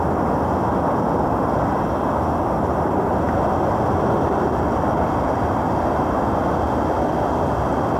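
Steady low rushing noise with no clear tone, even in level throughout.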